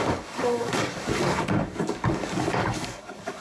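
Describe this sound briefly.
Cardboard shoe boxes and shoes being handled and rummaged through: an uneven run of knocks, scrapes and rustles.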